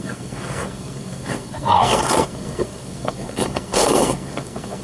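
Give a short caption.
Instant black-bean noodles slurped up from the cup.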